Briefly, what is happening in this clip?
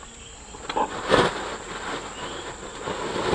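A steady high-pitched insect drone.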